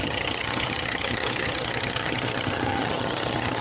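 A steady, rapid mechanical clatter that holds at an even level.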